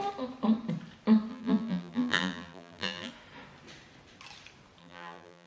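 A woman's voice making a quick string of short wordless sounds, like rhythmic hums or grunts, for about two and a half seconds. Then scattered sharp clicks and smacks of eating with a fork.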